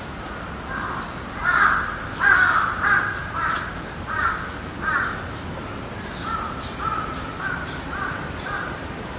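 A crow cawing in a series of short repeated caws, loudest from about one and a half seconds in, then softer caws toward the end, over steady background noise.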